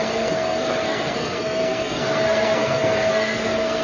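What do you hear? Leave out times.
Bagless upright vacuum cleaner running on carpet with its brush roll spinning: a steady motor whine over rushing air, swelling and dipping a little in loudness. The brush roll has just been cut free of wound-up hair.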